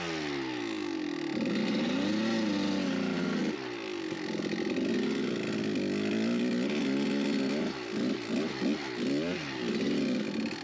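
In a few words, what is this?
dirt bike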